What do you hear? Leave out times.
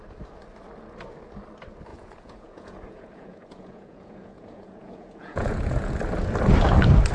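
Mountain bike riding on a gravel track.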